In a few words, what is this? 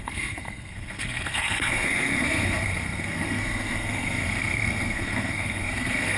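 ATV engine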